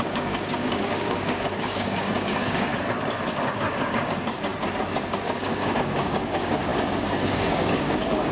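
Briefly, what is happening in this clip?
Komatsu D61PXi-23 crawler bulldozer working gravel: its diesel engine runs steadily under load while its steel tracks clank and rattle.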